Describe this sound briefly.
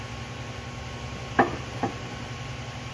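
A carved calcite piece set down on a workbench.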